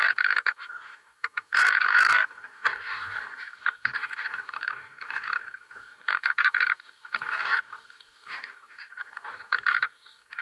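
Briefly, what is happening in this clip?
Irregular bursts of scraping and rubbing handling noise picked up by a model plane's onboard camera as the airframe is handled and lifted.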